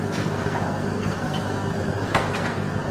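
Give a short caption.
Automatic brass-forging machine running: a steady low hum under a string of metallic clicks and knocks.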